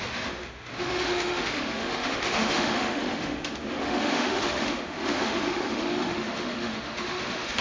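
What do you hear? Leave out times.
Toy train running around a plastic track.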